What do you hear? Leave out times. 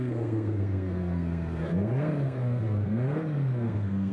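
Banger racing car engine running, first with a steady, slowly falling drone.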